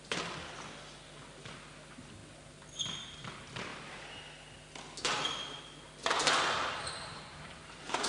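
Squash rally: about seven sharp, echoing hits as the ball is struck by the rackets and smacks off the walls, with a few short high squeaks of court shoes on the floor between shots.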